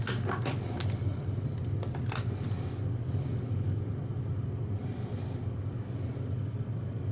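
Several sharp plastic clicks in the first second and one more at about two and a half seconds as the RJ45 plugs of a Cat5 patch cable are seated in a handheld cable tester. A steady low fan hum runs underneath.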